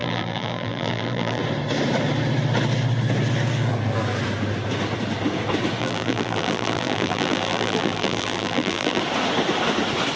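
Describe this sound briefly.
Train passing close by.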